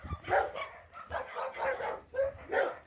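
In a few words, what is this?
dog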